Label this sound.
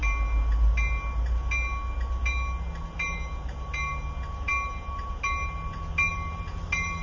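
train bell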